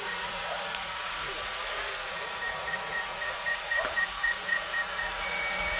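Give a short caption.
Small quadcopter drone's propellers whining as it hovers and manoeuvres low, the pitch shifting up and down several times.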